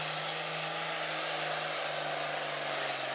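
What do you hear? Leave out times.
Super Farm class pulling tractor's turbocharged diesel engine at full throttle under the load of the sled, with a high turbo whine over a steady engine note. The note sags slightly later on as the load builds.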